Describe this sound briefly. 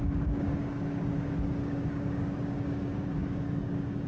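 Steady low hum of indoor room noise.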